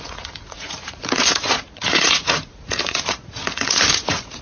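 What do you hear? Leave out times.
Hands squeezing and pressing thick white slime with clay slices on top.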